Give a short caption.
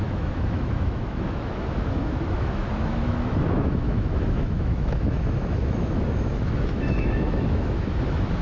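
Steady wind rush over the microphone and wet road noise from a bicycle ride in the rain.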